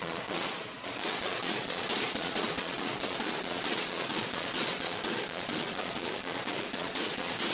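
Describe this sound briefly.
Rapid punches landing on a hanging heavy bag: loud slaps and thuds in quick clusters with short pauses.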